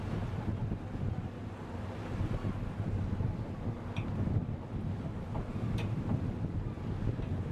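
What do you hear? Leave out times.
Wind buffeting the microphone over the steady low drone of a passenger boat's engine and the rush of water along the hull as it motors out of the harbour, with a few faint clicks.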